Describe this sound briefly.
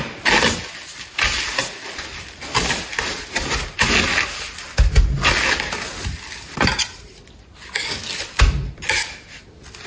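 Panko breadcrumbs crackling and rustling as an egg-coated block of mac and cheese is pressed and turned in them on a stainless steel tray by hand, with a few dull thumps.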